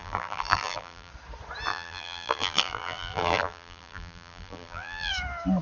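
Stray kittens meowing while they wait to be fed: a short meow about half a second in, a longer one around one and a half seconds in, and a rising-then-falling meow near the end. A few light knocks sound in between.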